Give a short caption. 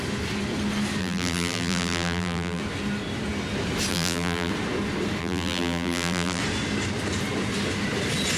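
Double-stack intermodal well cars rolling past at speed: a steady loud rumble of steel wheels on rail.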